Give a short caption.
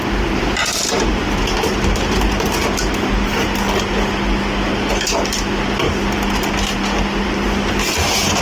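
Scattered clicks, taps and scrapes of a screwdriver and the plastic casing of an HP ScanJet Enterprise 7500 scanner as a screw is turned out and the automatic document feeder's side covers are pried and pulled loose, over a steady low hum.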